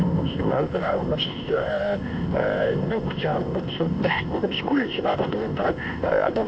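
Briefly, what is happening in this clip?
Voices talking, at times almost singing, over the steady low hum of a car driving, heard from inside the cabin.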